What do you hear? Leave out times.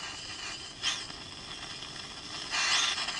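Oxy-acetylene torch flame hissing while a ring is brazed onto a steel pipe with filler rod.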